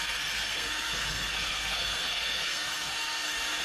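Power-driven rotary wire brush spinning steadily and scrubbing rust out of the centre bore of a cast-iron brake rotor: a constant motor whir under a harsh, hissing scour of wire bristles on steel.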